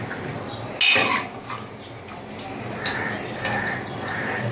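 Steel ladle scooping boiled jackfruit pieces out of a pressure cooker into a steel bowl: one sharp metal clank about a second in, then lighter clinks and knocks of the ladle against the pots.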